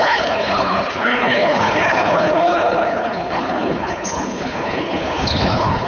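Basketball bouncing on a hardwood gym floor as a free throw is set up, with voices calling out across the echoing gymnasium.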